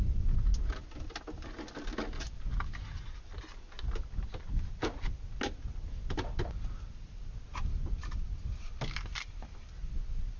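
Food being unpacked by hand: a plastic produce bag rustling and containers set down on a rubber floor mat, heard as a scatter of light knocks and clicks, the sharpest about five and a half seconds in, over a low rumble.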